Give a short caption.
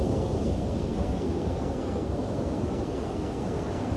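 Ocean surf breaking on a sandy beach.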